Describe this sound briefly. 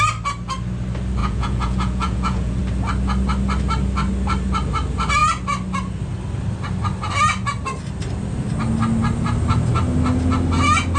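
Backyard chickens clucking.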